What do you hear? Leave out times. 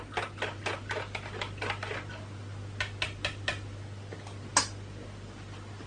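A sharp click.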